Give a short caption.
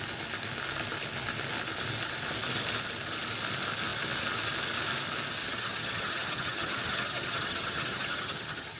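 Small DC electric motor driving a toy windmill through reduction gears and a gear pair, whirring with a gear-meshing rattle.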